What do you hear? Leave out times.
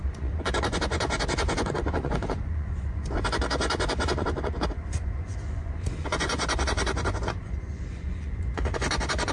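Scratch-off lottery ticket being scraped with a small metal scratcher tool against cardboard.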